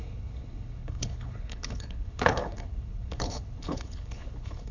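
A few small clicks and clinks of tools and parts being handled on a workbench, the sharpest about halfway through, over a steady low hum.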